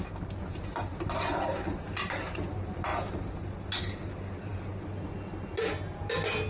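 A steel spoon stirring a thick potato curry in a metal pot, scraping and clinking against the pot in a series of short, separate strokes. Two louder metal-on-metal clinks come close together near the end.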